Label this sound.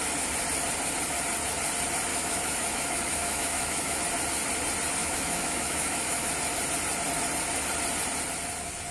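bus engine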